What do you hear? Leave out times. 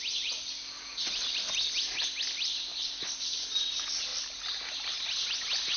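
Forest ambience fading in: a dense chorus of rapid, repeated high chirps from forest insects and birds over the steady rush of running stream water.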